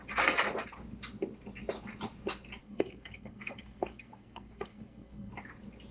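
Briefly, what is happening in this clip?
A person eating: faint chewing and small clicking mouth and spoon sounds, scattered through.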